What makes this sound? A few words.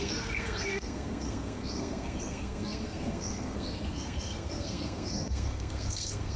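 animal chirp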